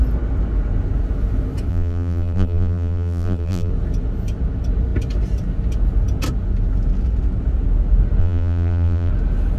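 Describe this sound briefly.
Car driving in city traffic: a steady low rumble of engine and tyres on the road.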